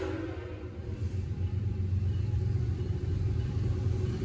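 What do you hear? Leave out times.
BNSF freight train's diesel locomotives approaching with a low rumble that builds steadily.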